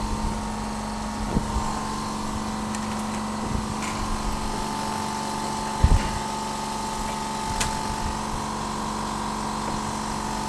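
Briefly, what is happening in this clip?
Steady electrical hum and whine of microsoldering bench equipment, with a few faint clicks of hand tools.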